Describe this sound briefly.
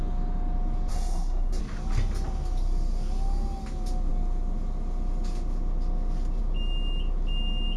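City bus heard from inside, its engine idling with a steady whine.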